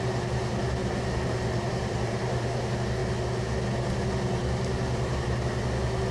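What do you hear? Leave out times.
Steady machine hum with a faint hiss and a few held low tones, unchanging throughout: background drone of a running appliance such as a fan.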